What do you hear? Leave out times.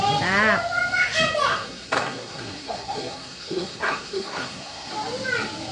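Children's voices chattering and calling out, some high and squealing.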